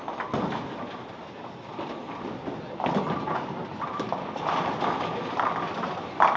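Bowling alley in play: bowling balls rumbling down the wooden lanes and pins clattering, with many sharp knocks and a loud crash of pins near the end.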